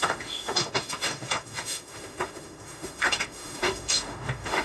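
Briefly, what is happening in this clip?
A long thin rolling pin (oklava), wrapped in yufka dough, rolled back and forth under the hands on a marble slab, giving irregular sharp clicks and knocks as it shifts against the stone.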